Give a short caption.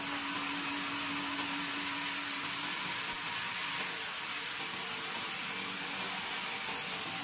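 Vertical band sawmill running, its blade ripping a squared timber fed through on the log carriage. It makes a steady, even hiss and whir.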